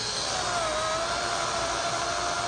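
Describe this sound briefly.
Skil 40V cordless brushless chainsaw spinning up to a steady whine.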